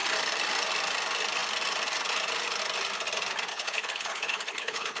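Hand-cranked winches on a portable boat lift being wound to raise a boat: a loud, dense, rapid clicking clatter whose separate clicks grow more distinct in the second half.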